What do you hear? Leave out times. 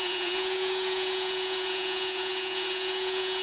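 Corded Dremel rotary tool running at high speed with a non-woven abrasive buffing wheel, buffing light rust off steel needle-nose pliers.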